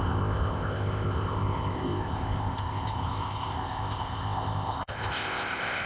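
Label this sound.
background noise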